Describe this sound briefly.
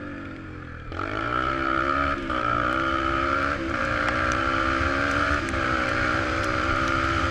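Yamaha 125 dirt bike engine running under way at speed.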